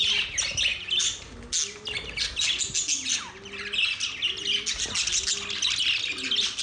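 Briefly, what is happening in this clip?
A flock of budgerigars chattering, with many birds warbling and chirping at once. The chatter comes in long stretches broken by a few brief lulls.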